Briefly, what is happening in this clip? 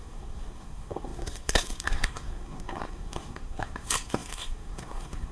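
Sealed cardboard frame of a 'Frozen in Ice' trading card being peeled and torn apart by hand, in short irregular rips and scrapes of stiff card stock. The frame is stuck fast and hard to open, and tearing it damages the back of the card.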